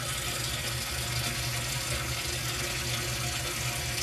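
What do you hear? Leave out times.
Water pouring steadily into an aquaponics fish tank from the pump's return line, churning and bubbling the surface, over a low steady hum.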